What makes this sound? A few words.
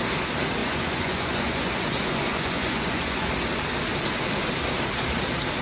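rain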